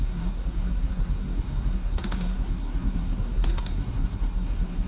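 Quick clicks of a computer mouse button, two short double-click clusters about a second and a half apart, over a steady low hum.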